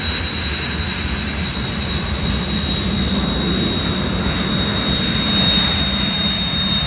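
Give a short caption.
Kawasaki T-4 jet trainer's twin turbofan engines running as it taxis past: a steady high whine over a low rumble, swelling slightly as the jet comes broadside.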